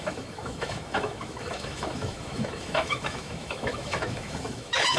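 Steady low rumble of wind and water aboard a pedal boat under way, with faint scattered knocks and voices; a sudden loud sound comes about five seconds in.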